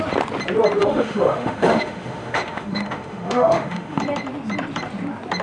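Knocks and clatter of goods being handled and rung up at a shop checkout counter, with one sharp knock about two seconds in, under indistinct voices.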